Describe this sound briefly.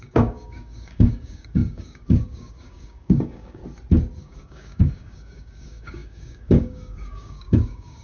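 Wooden rolling pin rolled back and forth over a thin sheet of stiff matri dough on a countertop.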